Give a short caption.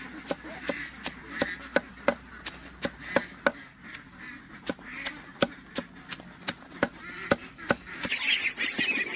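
Ducks calling in the background.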